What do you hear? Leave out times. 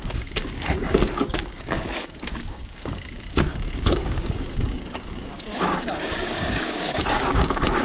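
Mountain bike ridden downhill over a rough trail: tyres rolling on dirt and rock, with the chain and frame clattering over bumps.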